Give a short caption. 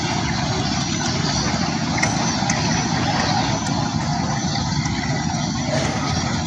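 Steady engine drone of outboard motors on boats running on the river.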